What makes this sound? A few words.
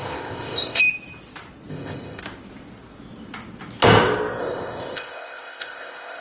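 heat press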